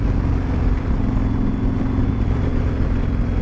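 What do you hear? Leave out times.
Cruiser motorcycle engine running steadily under way, heard from the rider's seat, its pitch rising slowly a few times as the throttle is rolled on through the curves.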